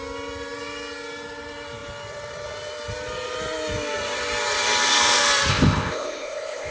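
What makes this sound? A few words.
quadcopter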